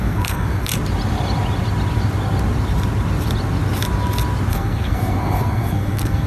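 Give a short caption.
A small knife working a bark-covered strip of wood by hand.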